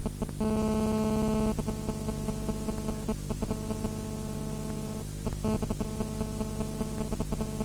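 Steady electrical buzz over mains hum, with irregular crackling clicks. The buzzing tone is louder for about a second near the start, then weaker.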